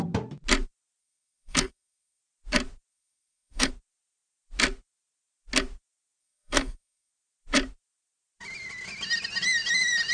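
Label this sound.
kettle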